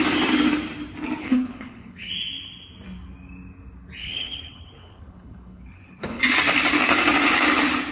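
Espresso martini strained from a stainless steel cocktail shaker into a martini glass: liquid pouring in two spells, the second starting about six seconds in. Between them, two short ringing clinks of ice and metal in the shaker.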